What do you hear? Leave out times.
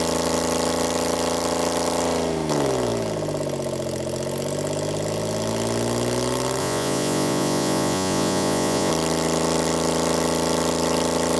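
A few faint clicks and a faint, evenly repeating high beep.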